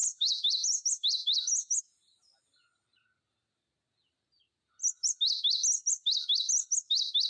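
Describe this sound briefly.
Cinereous tit singing.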